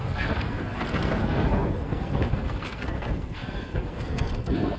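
Wind buffeting an action camera's microphone while a Giant Trance 29er mountain bike rides a rough trail, with a steady low rumble and frequent rattles and clicks from the tyres and bike.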